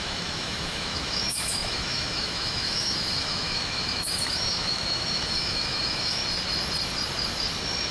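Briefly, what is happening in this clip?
Chorus of insects chirping and trilling.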